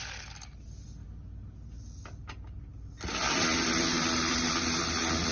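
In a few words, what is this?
electric ratchet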